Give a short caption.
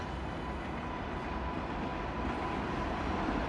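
A 7 subway train running on the elevated steel viaduct.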